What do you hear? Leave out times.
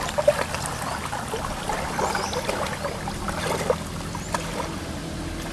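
Lake water lapping and trickling at the shoreline, with a few small clicks scattered through.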